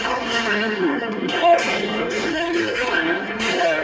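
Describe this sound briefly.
Church bells ringing, a steady run of overlapping struck strokes.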